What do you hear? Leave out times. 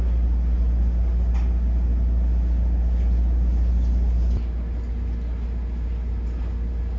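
Steady low rumbling hum inside a standing passenger railway carriage, with a couple of faint knocks.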